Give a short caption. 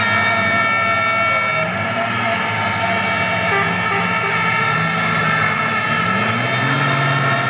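A MAN race truck's diesel engine revving up and down as the truck spins in place on the tarmac. Several steady high-pitched tones sound above it.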